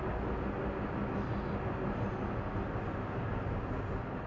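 Hungerburg funicular cabin running along its track, heard from inside the cabin: a steady, dense low running noise with a faint hum underneath.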